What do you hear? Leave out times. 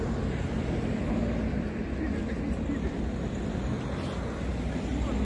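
Steady road traffic noise from passing cars, with wind buffeting the phone's microphone.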